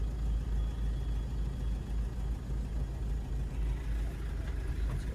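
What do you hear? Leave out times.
Car engine running, heard from inside the cabin as a steady low rumble.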